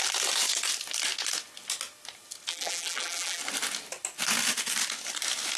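A crinkly snack wrapper being handled and torn open, a dense run of irregular crackles that thins out after a second or so.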